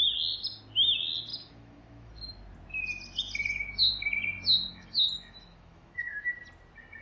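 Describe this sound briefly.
Wild songbirds singing: a steady run of short high whistled phrases, chirps and trills, one after another with short gaps.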